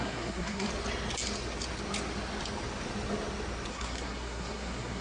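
A few faint clicks and small taps of copper wire and a plastic GFCI outlet being handled as a wire end is bent, over a steady low background hum.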